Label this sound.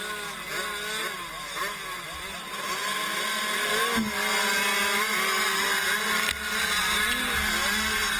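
dirt bike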